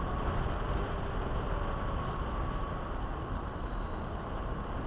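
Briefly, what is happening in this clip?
Electric motor and propeller of a Micro Interceptor RC plane whining at a steady pitch, under loud wind rushing over the onboard camera's microphone.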